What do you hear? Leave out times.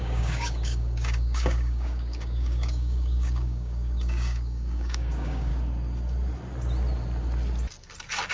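Pliers twisting tie wire around a bamboo rail and wooden stake: short clicks and scraping.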